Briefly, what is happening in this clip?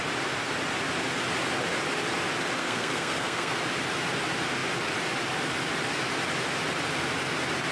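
Steady, even machinery hiss as a large cloth batching machine runs, winding glass-fibre fabric onto a big roll, with no distinct motor tone or rhythm.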